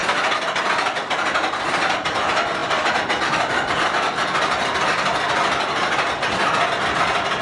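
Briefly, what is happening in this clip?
Steel roller coaster's chain lift clattering steadily as the train climbs the lift hill: a fast, even run of metallic clacks from the chain and the anti-rollback ratchet.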